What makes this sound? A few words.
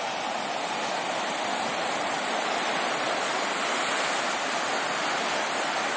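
water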